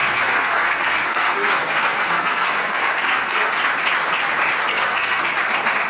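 Audience applauding: many people clapping at a steady level throughout.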